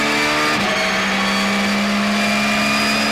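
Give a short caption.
Porsche 911 GT3 R's flat-six racing engine heard onboard.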